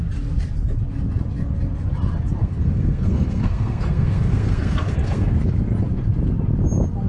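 Open-sided tour tram driving along, a steady low rumble of the vehicle and its tyres heard from a passenger seat.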